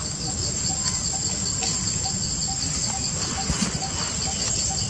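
Steady insect chorus: a constant high whine with a pulsing trill of about five pulses a second beneath it. Scattered light clicks and rustles from the macaques moving on dry leaves and handling fruit.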